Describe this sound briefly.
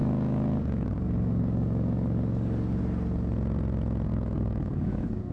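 Triumph Scrambler 1200 XC's 1200 cc parallel-twin engine heard from the rider's seat.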